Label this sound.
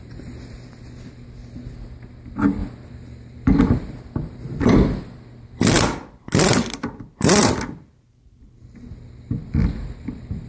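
tool work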